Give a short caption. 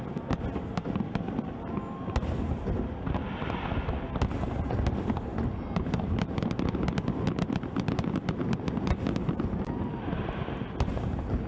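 Fireworks display: a continuous barrage of aerial shell bursts, with booming and many rapid crackling reports overlapping without a break.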